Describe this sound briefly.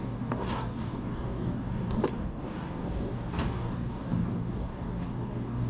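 Kitchen work at a pizza counter.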